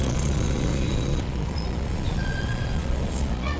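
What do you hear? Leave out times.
Road traffic: a steady rumble of passing vehicles.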